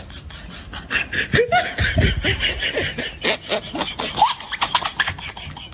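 Laughter: quick repeated bursts of a person laughing and snickering, louder from about a second in.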